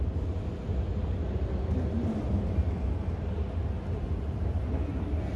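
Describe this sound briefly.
Steady low mechanical rumble under the hiss of a large, echoing concourse hall.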